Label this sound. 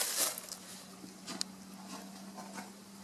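footsteps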